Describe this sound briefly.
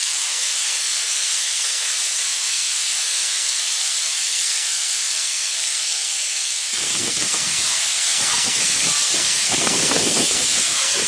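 Steady high-pitched hiss of rural outdoor ambience.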